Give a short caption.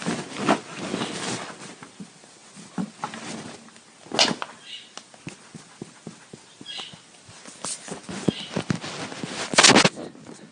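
Plush toys being bashed together in a mock fight.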